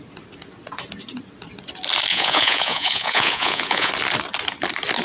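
Foil wrapper of a Yu-Gi-Oh OTS Tournament Pack crinkling and tearing as the booster pack is opened, for about three seconds in the middle, with light clicks of cards being handled before and after.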